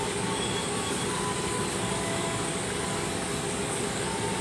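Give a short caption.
A diesel-electric locomotive idling steadily at a standstill, a continuous engine drone that does not rise or fall. Short, faint tones at several different pitches come and go over it.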